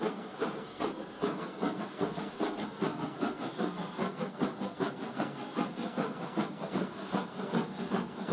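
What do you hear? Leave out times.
LMS Black Five two-cylinder steam locomotive working a train of coaches past.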